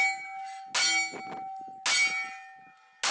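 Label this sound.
pistol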